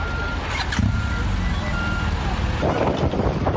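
A heavy vehicle's reversing alarm beeping three times, about a second apart, over a low diesel engine rumble.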